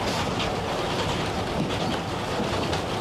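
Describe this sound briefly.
Train running on rails.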